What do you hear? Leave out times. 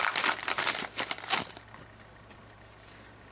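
Foil wrapper of a hockey card pack being torn open and crinkled in the hands.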